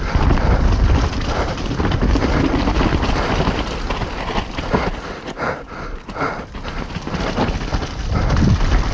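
Downhill mountain bike ridden hard over a wet, muddy trail, heard from a camera on the rider: tyres churning through mud with the bike rattling and knocking over bumps, easing briefly about five and a half seconds in.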